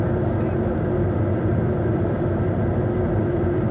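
Steady noise inside a Bombardier Challenger 350 on final approach: its two Honeywell HTF7350 turbofan engines and the rush of air over the airframe, with a constant hum underneath.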